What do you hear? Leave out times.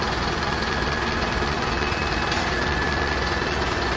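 BÄR tail lift's electro-hydraulic pump running steadily as it raises the chequer-plate platform and folds it up closed.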